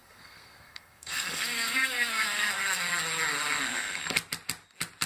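Cordless driver running a screw through a hinge into wood, its motor whine wavering as it works under load for about three seconds. It ends in a handful of short bursts as the screw is seated.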